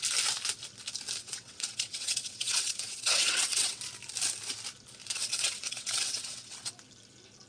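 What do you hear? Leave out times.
Plastic wrapping on a pack of cheese slices crinkling and rustling as it is handled and peeled open.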